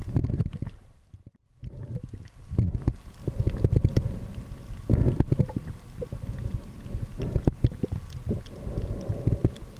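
Muffled sloshing and rumbling of water against a compact camera sealed in a soft plastic underwater bag just below the surface, with scattered clicks. The rumble drops away briefly about a second in, then returns.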